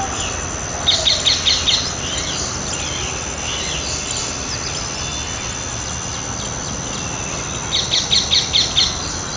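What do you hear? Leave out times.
Outdoor birdsong.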